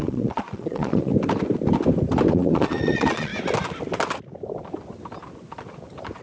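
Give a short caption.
Horse hooves clip-clopping.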